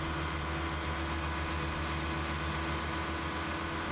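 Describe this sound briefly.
Kubota L1-452 tractor's diesel engine running at a steady speed while driving a Trimax Pro-Cut S4 rotary mower cutting grass, heard from the driver's seat.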